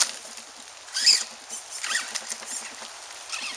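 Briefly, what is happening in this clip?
RC buggy's motor and drivetrain whining, rising and falling in pitch as it speeds up and slows down while spinning and driving on dirt.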